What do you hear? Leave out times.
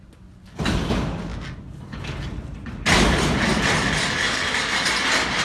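Corrugated sheet-metal barn door being unlatched and pulled open.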